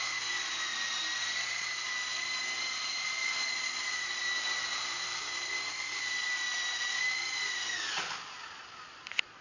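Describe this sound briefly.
E-flite CX3 Huey coaxial electric micro RC helicopter in flight.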